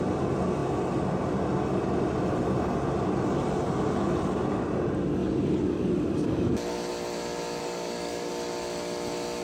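Shop forge burner roaring steadily while a canister Damascus billet heats. About six and a half seconds in it cuts abruptly to the steady electric hum of a forging press's motor.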